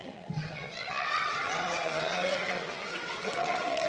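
Many children's voices talking over one another, swelling about a second in, in a large hall.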